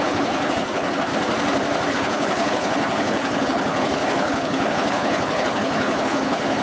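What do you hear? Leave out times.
Small petrol engine running steadily at constant speed, driving a soybean dehulling machine as soaked soybeans are fed through it, with water splashing from a spray pipe onto the hopper.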